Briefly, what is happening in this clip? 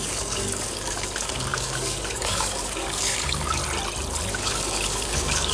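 Kitchen tap running in a steady stream into a plastic tub in a stainless steel sink, splashing as hands rinse and rub squid under the water.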